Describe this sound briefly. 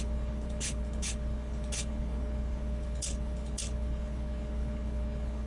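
Computer mouse clicking, each click placing a step in a software step sequencer's grid. There are about twenty single clicks.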